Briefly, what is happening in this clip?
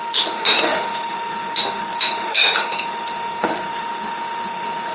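Metal spoon stirring diced potato salad in a glass bowl: irregular clinks and scrapes of the spoon against the glass, about a dozen in all, spread unevenly.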